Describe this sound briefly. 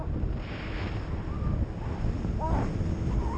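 Wind buffeting the microphone of an action camera on a towable tube skimming across a boat's wake at speed, a steady heavy rumble, with water spray hissing against the tube in short spells.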